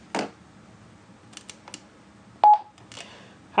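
TYT TH-9800 mobile transceiver's key beep: one short beep about two and a half seconds in, after a few soft button clicks, as the radio is switched from the 6 m to the 2 m band.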